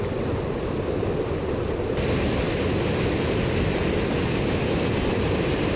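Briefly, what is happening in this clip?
Water spilling over a low creek weir: a steady, loud rushing of falling and churning water.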